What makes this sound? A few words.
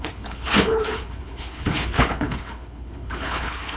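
dog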